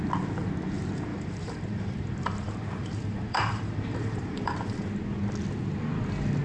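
A hand mixing raw boneless chicken pieces with spices in a ceramic bowl, with a few sharp clinks against the bowl, the loudest about three and a half seconds in, over a steady low hum.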